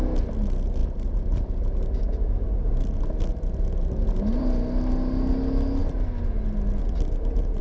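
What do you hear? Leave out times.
Road and engine rumble inside a moving SUV's cabin, with loose items in the vehicle rattling and clicking on and off.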